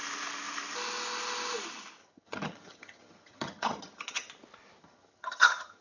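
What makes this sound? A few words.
food chopper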